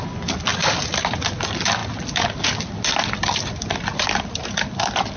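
A horse walking on gravel, its hooves crunching irregularly on the stones.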